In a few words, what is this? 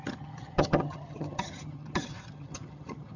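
rooster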